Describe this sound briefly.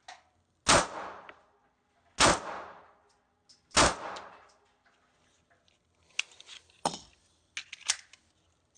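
Sig Sauer P365 9mm pistol fired in slow, steady succession.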